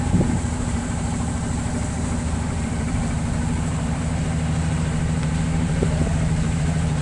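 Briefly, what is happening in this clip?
A boat's engine running steadily at low revs, a low even hum throughout, with a few brief higher-pitched sounds here and there.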